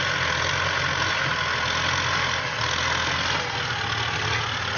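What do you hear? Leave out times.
Kubota M6040SU tractor's four-cylinder diesel engine running steadily under load while it pulls a disc plough through dry soil.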